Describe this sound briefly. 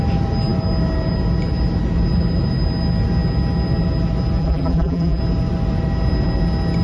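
Helicopter cabin noise in flight: a loud, steady low rumble of engine and rotor with several constant whining tones above it.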